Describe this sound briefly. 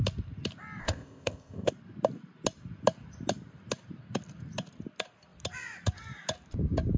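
A wooden pestle pounding whole spices in a glazed clay bowl.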